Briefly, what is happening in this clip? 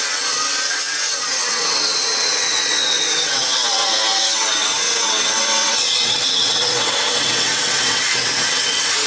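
Angle grinder with a thin cutting disc cutting into a steel plate, a continuous harsh grinding hiss over the motor's whine, which dips and recovers as the disc bites into the metal.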